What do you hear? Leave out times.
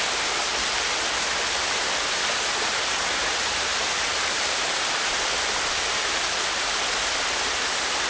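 Waterfall cascading in steps down a mossy rock gully: a steady rush and splash of falling water.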